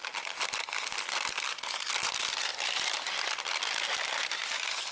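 A small bag of die-cut paper craft pieces being opened and handled, its packaging crinkling and rustling with many sharp crackles, loudest in the second half and stopping near the end.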